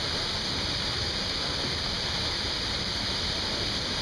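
Waterfall pouring steadily over rock, a continuous rush of falling water.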